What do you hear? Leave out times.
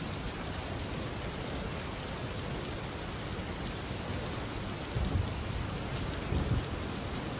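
Steady rain hissing.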